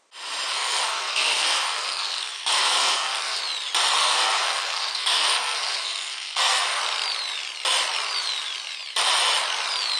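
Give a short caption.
Corded electric drill boring 3/8-inch holes through the rubber cup of a toilet plunger. It runs in about eight stretches, each starting abruptly.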